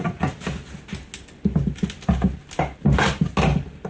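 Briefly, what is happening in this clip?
Pincers gripping, twisting and tearing back the thin metal rim of a sealed metal drum, with irregular scraping, creaking and clicking of the metal being bent, and the foil lining crinkling.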